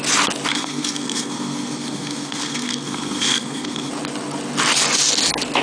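Fingers handling a small silver padlock clasp and gate bracelet: soft rustles with a few light metallic clicks, the sharpest about half a second in and another near the end, over a steady low hum.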